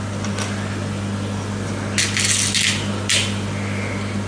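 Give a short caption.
Small amethyst crystal chips clicking and clinking against each other and the wire as they are handled and threaded onto thin craft wire, in a few short groups.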